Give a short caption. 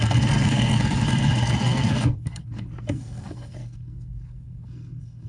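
Sewing machine stitching a seam in runs.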